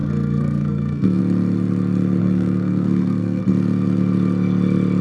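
Portable Bluetooth speaker with an exposed woofer playing a heavy, buzzy bass line: long held low notes, the note changing about a second in.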